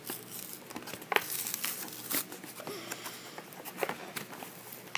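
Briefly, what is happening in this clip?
Hot Wheels blister pack torn open by hand.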